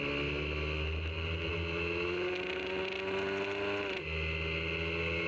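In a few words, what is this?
motorcycle engine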